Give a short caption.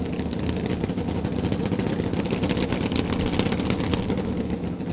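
Injected nitromethane funny car V8 idling steadily at the starting line, a low, even running sound.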